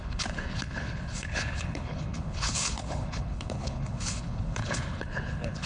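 Pickleball rally: sharp pops of a plastic pickleball being struck by paddles and bouncing on the hard court, about one or two a second and unevenly spaced, over a steady low rumble.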